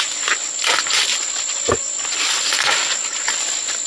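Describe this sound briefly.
Corn stalks and leaves rustling as ears of corn are picked by hand, with scattered sharp snaps and cracks as the ears break off the stalks.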